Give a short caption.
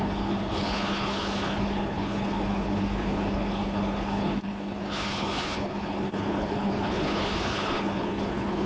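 Bench polishing motor running steadily with a soft buffing mop, polishing an acrylic (plexi) watch crystal to remove scratches.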